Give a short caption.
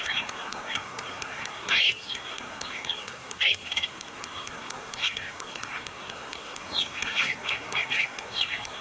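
A string of short, high chirping animal calls at irregular intervals, several sliding down in pitch.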